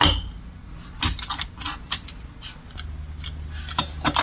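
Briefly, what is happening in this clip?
Small metal parts of a 1960s Duncan parking meter mechanism clicking and tapping as they are handled and fitted together by hand.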